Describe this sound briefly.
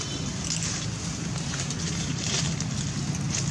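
Dry leaf litter crackling as macaques shift about, over a steady low hum.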